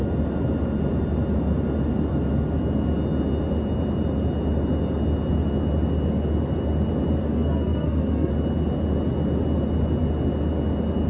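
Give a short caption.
Steady cabin noise of an Embraer ERJ-145 jet: a loud, even rumble with a low hum, and thin high steady whines from its rear-mounted Rolls-Royce AE 3007 turbofan engines.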